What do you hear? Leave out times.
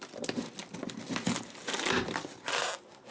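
Corrugated cardboard shipping box being pulled open by hand: flaps rustling, scraping and tearing in a string of irregular crackles and rips.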